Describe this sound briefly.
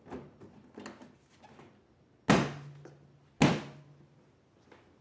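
Plastic side cover of a DuroMax XP16000iH generator being fitted back onto the housing: a few light knocks and rattles.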